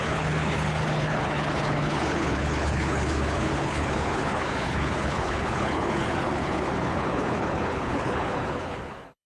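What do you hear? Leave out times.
Busy road traffic: a steady wash of cars, buses and auto-rickshaws passing.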